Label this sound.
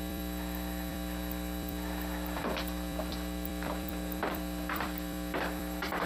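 mains hum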